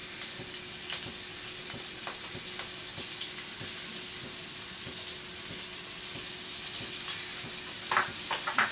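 Sliced onions sizzling in hot oil in a pan, a steady frying hiss, with a few light clicks near the start and a cluster of them near the end.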